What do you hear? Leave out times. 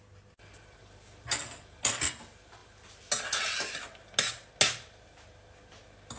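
A metal spoon clinking and scraping against a stainless steel saucepan while the strawberries are stirred.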